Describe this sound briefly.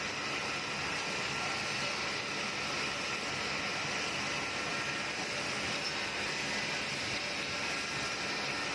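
Bridgeport CNC machining centre cutting under flood coolant: a steady mix of spindle and cutting noise with coolant spraying and splashing, and a steady high tone running through it.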